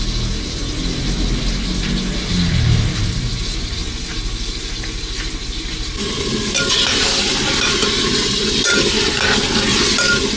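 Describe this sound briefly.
Eggplant frying and sizzling in a metal pot over a wood fire.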